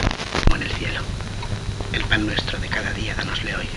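Two sharp pops on an old film soundtrack within the first second, where the picture cuts to a new scene. Low, murmured speech follows from about two seconds in, over a steady background hum and hiss.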